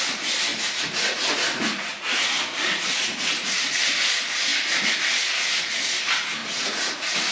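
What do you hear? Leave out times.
Sandpaper rubbed by hand in quick back-and-forth strokes over the stained, polyurethaned finish of a fiberglass door, scuffing the old finish ahead of a bonding primer.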